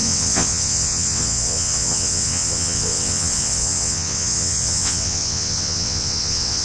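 Insect chorus: a steady, high-pitched buzzing drone that dips briefly a little past halfway, with a couple of faint clicks.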